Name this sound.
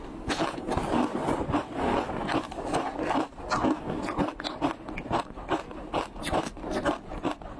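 ice chewing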